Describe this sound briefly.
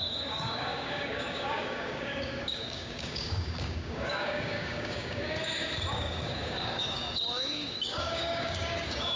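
Indoor volleyball play in an echoing gymnasium: players' and spectators' voices, sneakers squeaking on the hardwood court, and the ball being struck several times.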